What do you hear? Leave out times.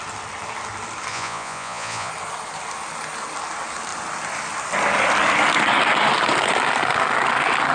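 HO-scale model train, an EF81 electric locomotive hauling Koki 50000 flat wagons, running on sectional track.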